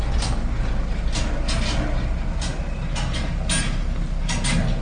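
Dump truck's diesel engine running steadily as the truck pulls away, with about ten short, irregular clatters on top.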